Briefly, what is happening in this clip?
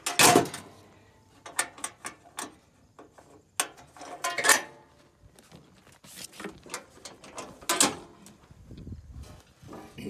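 Metal clicks, clanks and knocks from the steel linkage and sheet-metal body panels of a Simplicity SunRunner riding mower being moved by hand. The knocks come at irregular intervals.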